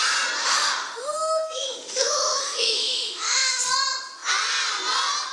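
High-pitched children's voices in a run of short, loud phrases with brief breaks, from a film's soundtrack played over a hall's speakers.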